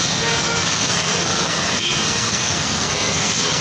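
Steady background noise with faint, indistinct voices in it now and then.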